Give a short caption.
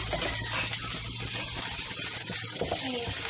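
Wooden spatula stirring and scraping chopped vegetables in a nonstick frying pan as they sizzle steadily, with irregular knocks of the spatula against the pan.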